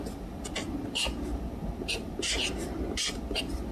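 Felt-tip marker writing Korean letters on notebook paper: about eight short, faint, scratchy strokes with near silence between them.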